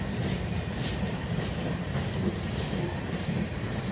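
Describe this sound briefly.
Loaded flatcars of a freight train rolling past: a steady rumble of steel wheels on the rails.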